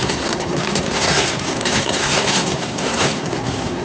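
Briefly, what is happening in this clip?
Plastic packaging crinkling and rustling as it is handled and cut open.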